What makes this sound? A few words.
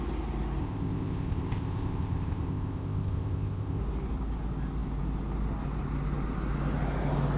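diesel engine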